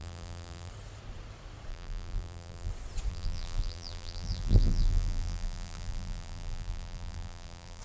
Grass Lake Sanctuary - Western Wetlands
This is the edge of the western wetlands at GLS, an area which people never explore..
Manchester, MI, USA